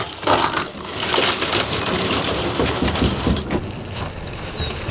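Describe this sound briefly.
Lumps of wood charcoal scraped across a concrete kiln floor and tipped into a woven sack.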